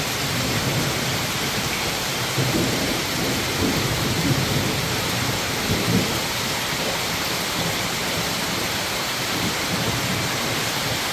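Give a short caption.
Steady rain falling.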